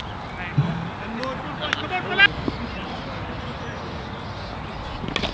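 A single sharp crack of a cricket bat striking the ball, about five seconds in, over faint open-air background with distant voices.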